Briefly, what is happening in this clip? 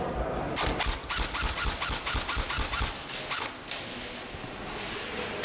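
Airsoft gunfire.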